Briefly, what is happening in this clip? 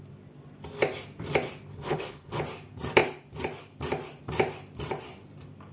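Kitchen knife chopping a carrot on a bamboo cutting board: a few single cuts.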